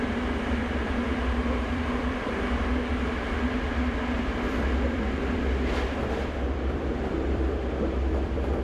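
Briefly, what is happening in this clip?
Inside a Toei 5300 series train with Mitsubishi GTO-VVVF traction equipment running at speed: a heavy, steady rumble of wheels and running gear.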